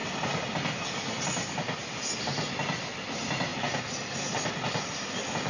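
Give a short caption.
A Japanese freight train passing at high speed, its wagon wheels clattering rapidly over the rail joints.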